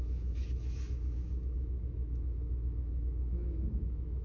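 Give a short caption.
A truck's engine and drivetrain running, heard from inside the cab as a steady low rumble.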